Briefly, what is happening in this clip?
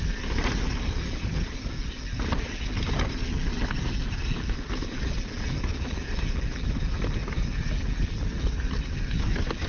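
Wind buffeting the microphone while a mountain bike rolls over dirt and slickrock, with tyre noise on the trail and scattered clicks and knocks from the bike going over rocks.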